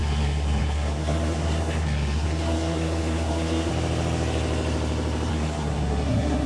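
Jeep Cherokee XJ's engine running steadily at low revs under load as the Jeep crawls up a rock ledge, with a brief dip in level near the end.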